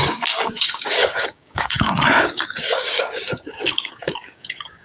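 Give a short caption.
A person chewing a mouthful of rice and spicy balado shrimp close to the microphone, with irregular wet smacks and crunches.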